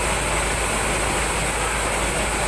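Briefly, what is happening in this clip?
A 36-inch band sawmill running steadily: an even, unbroken mechanical noise with a constant high whine, its blade sawing through a large mahogany log.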